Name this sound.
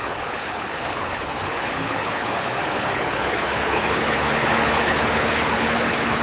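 diesel train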